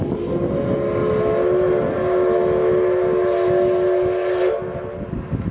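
Steam whistle of the C62 2 steam locomotive sounding one long blast of about five seconds, swelling in at the start and cutting off cleanly. Wind rumble on the microphone underneath.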